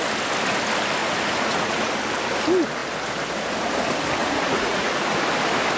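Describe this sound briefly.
Shallow mountain creek rushing steadily over rocks and small riffles.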